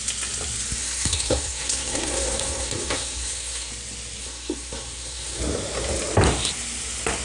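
Potato sticks with mushrooms, onion and carrot frying in a pan, sizzling steadily with scattered small pops and crackles. A sharp crack about six seconds in is the loudest sound, with a few more near the end.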